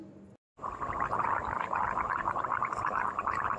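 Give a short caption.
A person gargling.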